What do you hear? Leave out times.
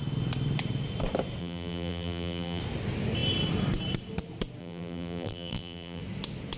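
Small hammer striking the head of a metal chisel held against a coconut shell, sharp metallic taps at an uneven pace, often in quick pairs.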